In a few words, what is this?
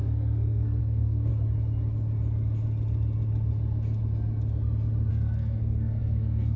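car engine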